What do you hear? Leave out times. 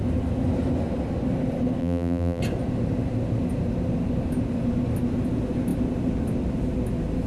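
Tokyo Metro Yurakucho Line subway train running through a tunnel between stations, heard from inside the car.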